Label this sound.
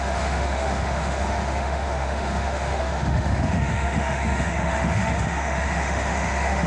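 bulldozer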